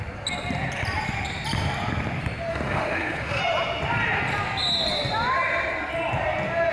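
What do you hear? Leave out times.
A basketball dribbled and bouncing on a hardwood gym floor, with short impacts scattered throughout. Players' and onlookers' voices call out indistinctly the whole time.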